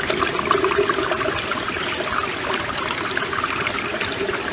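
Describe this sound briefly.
Shallow river water running steadily through a small gold-prospecting sluice box, flowing over its riffles.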